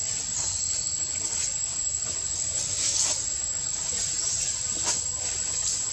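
Insects droning in a steady, high-pitched whine, with a few faint scattered clicks.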